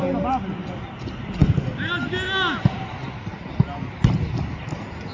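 A football is kicked hard twice, two sharp thuds about two and a half seconds apart. A player shouts between them, with other voices around the pitch.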